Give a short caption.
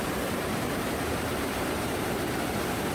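Mountain stream rushing over rock ledges and small cascades: a steady, even rush of water.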